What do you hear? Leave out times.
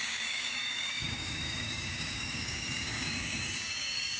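Jet car's jet engine running loud and steady, its high whine rising slowly.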